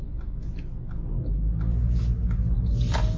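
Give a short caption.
Inside a car's cabin while driving.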